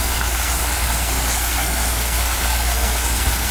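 A steady low hum with an even hiss over it, like machinery running. A few faint, short, high rising chirps come through it.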